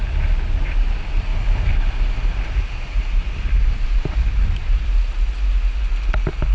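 Wind rumbling on the microphone over the wash of shallow sea water across a rocky reef. A sharp click comes about six and a half seconds in, followed by a few fainter ones.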